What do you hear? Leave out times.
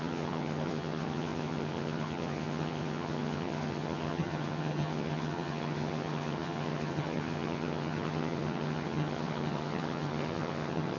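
Steady rush of flowing river water.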